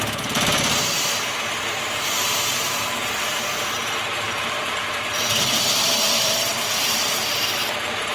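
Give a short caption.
Metal lathe running: a steady machine hum with a held tone and a few sharp clicks.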